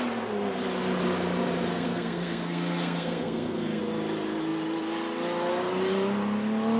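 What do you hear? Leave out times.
Porsche 917 race car's air-cooled flat-12 engine running hard on track.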